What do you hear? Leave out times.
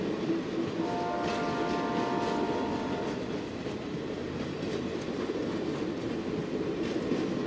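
Passenger train cars rolling past with a steady rumble and wheel clatter on the rails.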